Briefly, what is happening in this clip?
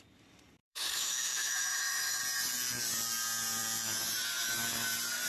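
DeWalt angle grinder cutting into a steel drum.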